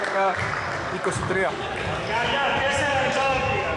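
Basketball bouncing on a wooden court in a large echoing sports hall, under voices on the court.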